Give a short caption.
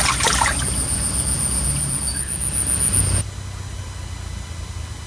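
Fishing tackle being handled at the water's edge.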